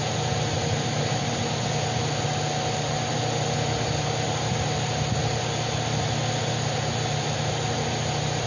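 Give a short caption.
Electric fan running steadily: an even whirring rush with a constant low hum and a thin steady whine.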